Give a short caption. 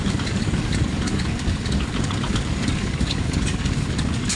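Engine of a truck-mounted crane running steadily while it holds a load.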